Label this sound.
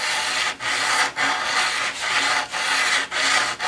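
diamond hone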